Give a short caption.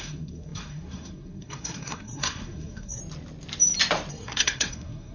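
A door being handled and pushed open: irregular clunks and knocks with a few short, high squeaks.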